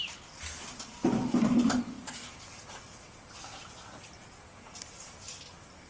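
Water spraying from a garden hose nozzle, a steady hiss, with a louder burst of sound lasting under a second about one and a half seconds in. A single falling bird chirp right at the start.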